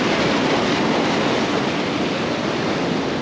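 Ocean surf breaking and washing up the sand in a steady rush, swelling slightly about half a second in and easing off toward the end.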